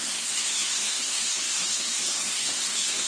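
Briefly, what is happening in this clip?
Compressed-air paint spray gun spraying.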